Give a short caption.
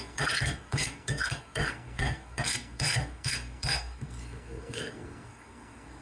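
Metal spoon clinking and scraping against a bowl while scooping sticky corn batter: a quick run of about a dozen clinks.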